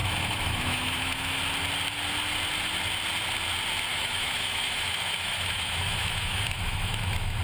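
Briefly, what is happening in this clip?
A 2014 Ford Focus ST's turbocharged four-cylinder engine pulling on wet track.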